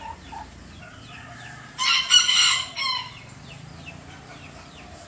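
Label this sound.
rooster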